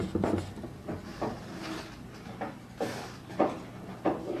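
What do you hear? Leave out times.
Brush pen strokes on paper: a run of short, irregular swishes and scrapes, some sharper than others.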